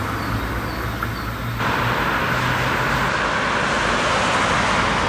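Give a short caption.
Vehicle running noise.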